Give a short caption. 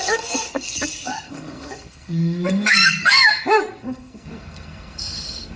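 Young puppies whining and yelping.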